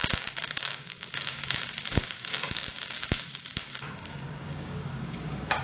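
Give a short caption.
Hot oil sizzling in a non-stick frying pan as spices and chopped onions fry for a dal tadka.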